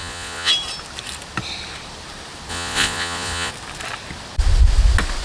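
Two sharp chopping strikes a couple of seconds apart, the first the louder, with a few fainter clicks before them and a low rumble near the end.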